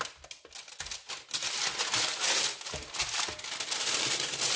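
Baking parchment crinkling and rustling as a metal springform pan ring is worked over it on a baking tray, with scattered clicks and knocks of the metal. It gets louder from about one and a half seconds in.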